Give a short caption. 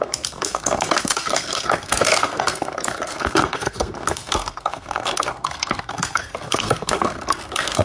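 Toy blind-bag packaging crinkling and tearing as it is opened by hand: dense, irregular crackles.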